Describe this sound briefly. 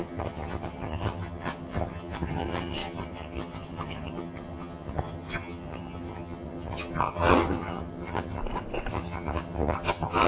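Close-miked chewing and biting of blood sausage and boiled pork: many wet mouth clicks, with a few louder, longer bursts of eating noise.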